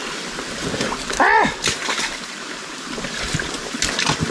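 Wet mud and water splashing and squelching around a motorcycle bogged in a flooded rut, over a steady wash of running water. About one and a half seconds in comes a short strained grunt of effort, and near the end a few sharp knocks.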